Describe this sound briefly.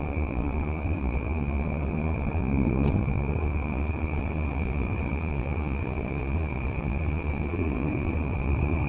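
Crickets chirping in a continuous chorus, a steady high trill, over a low background rumble.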